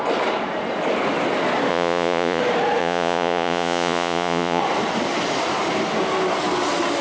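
Keisei electric commuter train moving out along the platform: a steady rumble of wheels on rail, with the whine of its inverter-driven traction motors shifting up and down in pitch.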